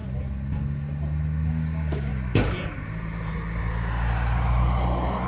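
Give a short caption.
A motor vehicle passes on a nearby road.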